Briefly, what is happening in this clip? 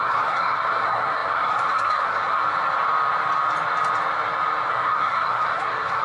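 HO scale model freight cars rolling across a model steel truss bridge: a steady rolling rumble of metal wheels on rail, with a few faint clicks.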